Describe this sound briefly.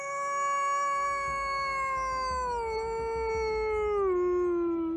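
One long wolf-type howl.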